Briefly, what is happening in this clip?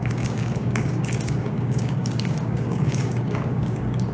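Bernese mountain dog gnawing and chewing on a toy, giving irregular clicks and crunches over a steady low hum.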